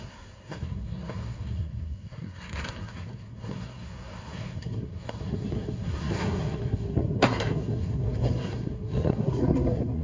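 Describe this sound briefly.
Wind buffeting the microphone, with rustling of the ice shelter's nylon fabric and scattered clicks and knocks from its frame as it is raised.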